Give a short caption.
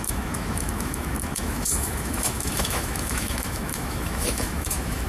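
Wood fire in a folding stainless fire pit crackling.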